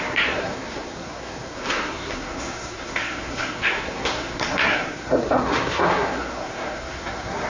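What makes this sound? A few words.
pool balls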